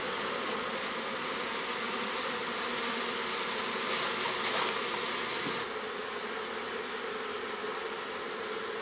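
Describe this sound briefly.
Honeybee colony in an opened hive, buzzing with a steady hum; the colony is strong, with bees crowded thickly over the frames.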